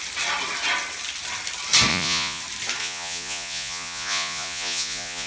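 Rain pattering and splashing steadily on a flooded concrete floor, with a louder burst about two seconds in.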